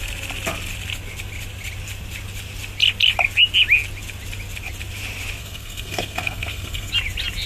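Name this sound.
bird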